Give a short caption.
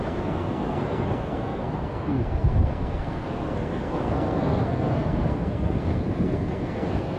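Ocean surf breaking and washing against rocks, a steady rush of water, with gusts of wind buffeting the microphone.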